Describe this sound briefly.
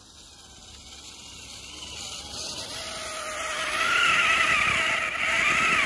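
Electric motors and gear drives of radio-controlled scale crawlers whining as they push through deep snow.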